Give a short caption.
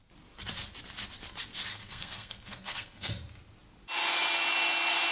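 A power tool spinning a mounted grinding stone inside the holes of an old metal pulley, grinding away burrs. It runs in three spells.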